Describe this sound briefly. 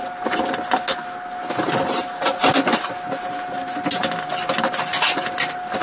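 Chef's knife cutting raw beef into cubes on a wooden cutting board: irregular sharp taps as the blade goes through the meat and meets the board, over a faint steady hum.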